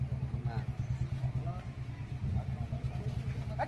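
A low, steady, pulsing drone like an idling engine, with faint voices from the surrounding crowd above it. A sharp click comes just before the end.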